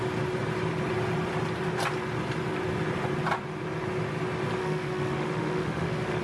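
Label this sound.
machine hum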